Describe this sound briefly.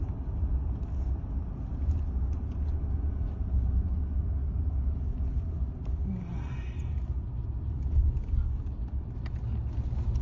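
Steady low rumble of road noise inside a moving car's cabin.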